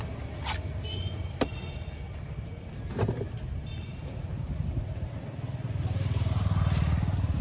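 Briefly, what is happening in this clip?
A knife chopping and shaving the husk off a young green coconut on a wooden block: sharp, irregular chops, some in quick runs. Under them a steady low rumble of passing road traffic.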